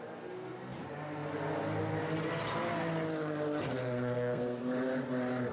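Rally car engine pulling hard at full throttle, its pitch climbing as it revs, dropping with an upshift about three and a half seconds in, then climbing again.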